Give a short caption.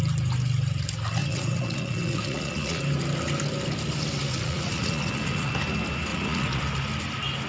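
Water pouring steadily from a tap into a full plastic basin, splashing on the water's surface.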